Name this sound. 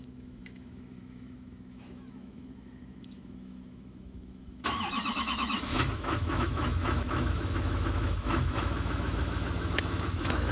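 diesel engine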